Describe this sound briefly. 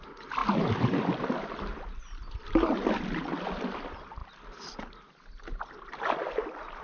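Stand-up paddleboard paddle strokes in river water.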